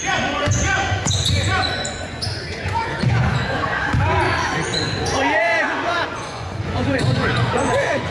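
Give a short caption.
Basketball bouncing on a hardwood gym floor during play, repeated thuds echoing in a large hall, under the voices of players and spectators.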